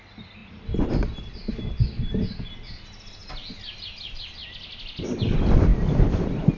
ul. "Georgi Benkovski", Ribaritsa, Bulgaria - Birds singing in Ribaritsa
Early in the morning birds are singing in the village of Ribaritsa. Recorded with a Zoom H6 with the X/Z microphone.
Ловеч, Бългaрия